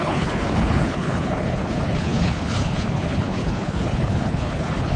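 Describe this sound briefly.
Wind rumbling on the microphone over the rushing of sea water and a fast boat's wake. The sound stays steady, with no clear engine note.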